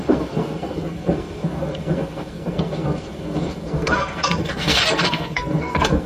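Light clinks and taps of cooking at a non-stick frying pan as pancake batter is poured in from a shaker bottle, then a plastic spatula scraping against the pan as it slides under the pancake about four seconds in.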